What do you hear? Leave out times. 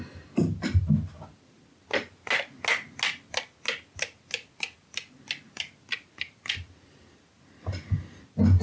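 A paintbrush is tapped over and over to splatter watercolour paint onto the paper.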